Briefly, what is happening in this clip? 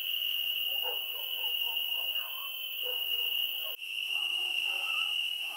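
Crickets singing at dusk.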